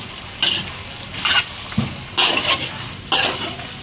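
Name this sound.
wok stirring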